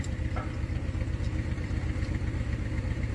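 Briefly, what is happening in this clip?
A large engine idling steadily.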